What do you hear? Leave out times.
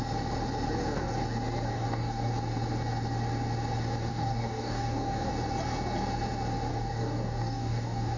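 Steady drone inside the cabin of a McDonnell Douglas MD-83 taxiing, its tail-mounted Pratt & Whitney JT8D turbofans at low thrust: a strong low hum with a steady mid-pitched whine over an even hiss of air, holding level without spooling up.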